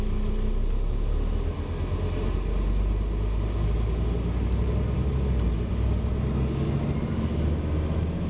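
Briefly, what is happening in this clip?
Scania N230UD double-decker bus's diesel engine and road noise heard from inside the passenger saloon while it drives, the engine note rising and dropping a few times as it accelerates and changes gear.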